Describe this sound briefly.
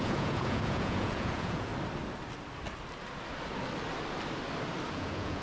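Sea waves washing against the harbour's rock breakwater, with wind buffeting the microphone.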